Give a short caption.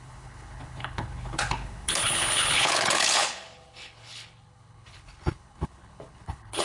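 A few light metal clicks.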